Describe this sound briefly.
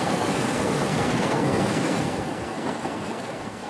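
Wind buffeting the microphone over small waves lapping on a lakeshore.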